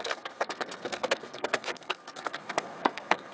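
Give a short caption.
Sneakers stepping, stamping and scuffing on loose gravel close to the ground, a quick irregular run of sharp crunches and clicks.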